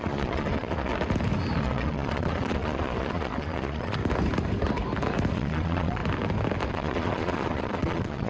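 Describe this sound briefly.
Aerial fireworks display: a continuous rapid barrage of shell bursts and crackling with a low rumble underneath.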